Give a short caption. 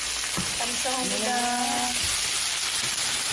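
Sliced meat with kimchi and onion sizzling on a hot cast-iron plate.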